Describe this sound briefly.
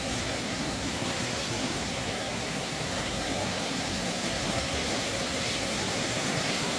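Rushing water of a river swollen by heavy rains, a steady, unbroken rush.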